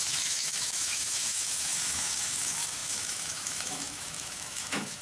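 Hot oil with red pepper flakes sizzling and crackling as it is poured from a small pan onto cold yogurt, dying away over the last couple of seconds.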